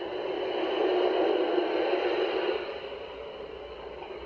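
Steady rushing hiss with no tone in it, swelling over the first couple of seconds and then easing off.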